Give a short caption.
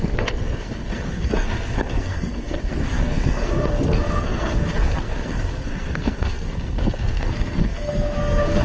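Cross-country mountain bike riding fast down a rocky, gravelly downhill trail: steady wind rush on the microphone, with tyres crunching over stones and the bike rattling and clattering over the bumps.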